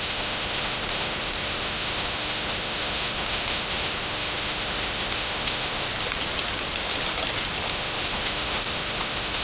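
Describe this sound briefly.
Night insects, crickets or katydids, chirping in a high, evenly repeated pulse over a steady hiss, with a few scattered faint clicks.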